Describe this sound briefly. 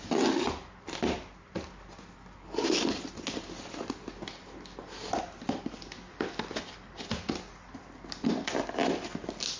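Kitchen knife slitting and scraping along the taped seams of a cardboard parcel, with tape and cardboard being torn open in irregular strokes.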